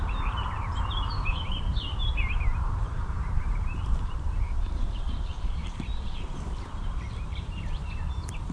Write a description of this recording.
Two sheeps eating grass on a meadow. The birds in the distant trees, the drone of the traffic coming in and out with the mellow wind movements. Recorded in early spring in the early evening time. Hoscheid, Schafe auf einer Wiese, Zwei Schafe essen Gras auf einer Wiese. Die Vögel in den fernen Bäumen, das Dröhnen des Verkehrs kommt und geht mit den sanften Windbewegungen. Aufgenommen im Frühjahr am frühen Abend. Hoscheid, moutons dans une prairie, Deux moutons broutant de l’herbe sur une prairie. Les oiseaux dans les arbres dans le lointain, le bourdonnement du trafic entrant et sortant avec les doux mouvements du vent. Enregistré au début du printemps, en début de soirée. Projekt - Klangraum Our - topographic field recordings, sound sculptures and social ambiences